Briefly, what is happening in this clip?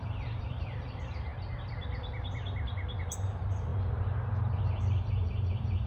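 Small songbirds chirping and singing in short runs of rapid repeated high notes, again and again, over a steady low hum of background noise.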